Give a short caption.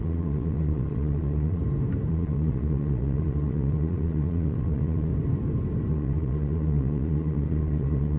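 Steady, even rush of engine and airflow noise inside the cabin of an Airbus A350 in flight, powered by Rolls-Royce Trent XWB turbofans. The noise sits mostly low, with a faint steady tone over it.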